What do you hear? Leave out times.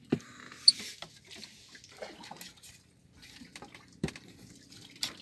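Water dripping and splashing as a wet fishing line with hooks is hauled up out of a river by hand. A few sharp clicks cut through.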